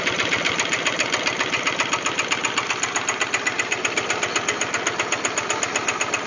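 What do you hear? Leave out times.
Mitsubishi 11 horizontal single-cylinder diesel engine running steadily with an even chug of firing strokes.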